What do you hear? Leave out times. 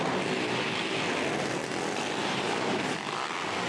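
Several Pitster Pro pit bikes' small single-cylinder four-stroke engines running as the bikes race round the dirt track.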